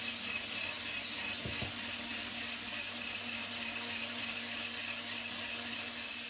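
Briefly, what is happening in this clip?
Electric hand blender with a whisk attachment running steadily, whipping egg whites and sugar in a glass bowl into meringue.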